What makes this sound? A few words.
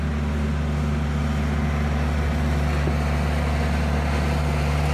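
skid steer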